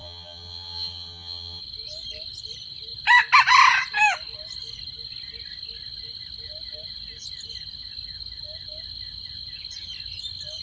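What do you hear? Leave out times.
Red junglefowl rooster crowing.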